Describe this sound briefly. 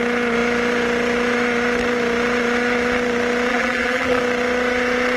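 HPI Baja 5B SS RC buggy's small two-stroke petrol engine running under throttle, with wind and road noise.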